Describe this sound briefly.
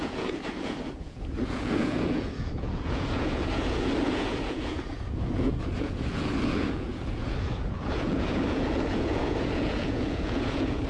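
Wind buffeting the microphone of a camera worn by a downhill skier, mixed with the skis hissing and scraping over firm snow. The noise swells and eases repeatedly, with a few brief lulls.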